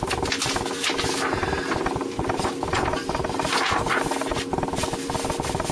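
Sheets of paper being handled and slid across a tabletop: irregular rustling and scraping with a couple of sharper taps, over a faint steady hum.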